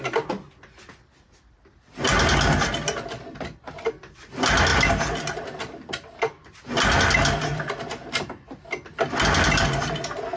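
Rotax two-cylinder two-stroke snowmobile engine cranked over by its recoil pull-start rope for a compression test, with no firing. There are five hard pulls about every two and a half seconds, each loud at the start and then fading as the engine coasts.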